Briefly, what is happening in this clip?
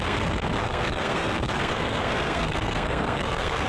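CH-47 Chinook tandem-rotor helicopter hovering low overhead with a Humvee sling-loaded beneath it: a loud, steady rush of rotor and turbine noise, with the downwash buffeting the microphone.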